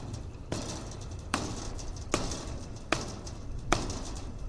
Dorset AONB, Dorchester, Dorset, UK - fence
Contact mics on a wire fence.
29 June 2015, 11:30